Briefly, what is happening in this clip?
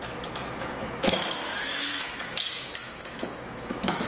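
DeWalt cordless drill/driver running in several spells, backing screws out of a metal shower-door frame fixed to a tiled wall, with scattered clicks.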